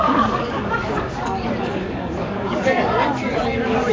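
Background chatter: several people talking at once, no single voice standing out.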